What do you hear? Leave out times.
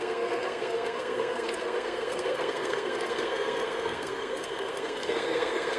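Electric stand mixer's motor starting up.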